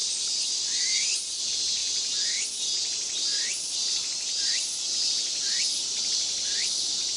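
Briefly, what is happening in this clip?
A chorus of cicadas buzzing steadily at a high pitch.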